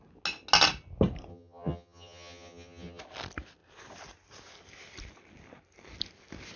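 A few light clinks and knocks, then a paper napkin rustling and crinkling as it is handled and wiped across the mouth.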